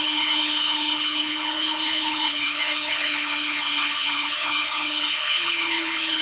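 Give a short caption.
A power tool's motor running steadily while it works wood, a hum with a rubbing, scraping noise over it.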